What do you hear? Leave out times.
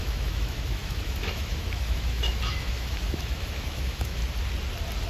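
Heavy rain falling steadily.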